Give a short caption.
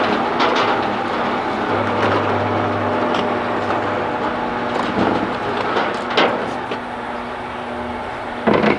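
A car transporter lorry runs with a steady hum under scattered metallic clunks and knocks as a non-running Audi A5 rolls down its steel loading ramp.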